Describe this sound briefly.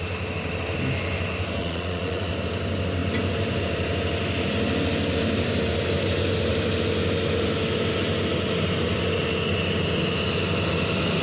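Tata tipper truck's reversing alarm beeping at an even pace over its running diesel engine.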